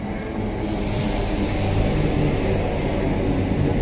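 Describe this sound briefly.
Two coupled ScotRail Class 320 electric multiple units running in along the platform.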